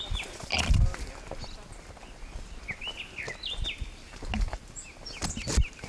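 Footsteps of hikers on a rocky trail: shoes scuffing and knocking on stone, with a few sharper knocks about half a second in and again near the end. Several short bird chirps come and go in the background.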